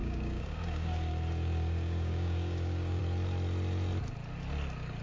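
Single-cylinder-style motorcycle engine pulling steadily under throttle, then dropping off abruptly about four seconds in as the throttle is closed, leaving rougher engine and road noise on the broken gravel track.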